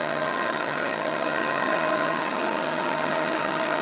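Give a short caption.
Union BFT 90/3 horizontal boring mill running under power, its drives giving a steady mechanical hum with a whine of several steady tones.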